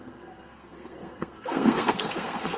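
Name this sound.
water splashing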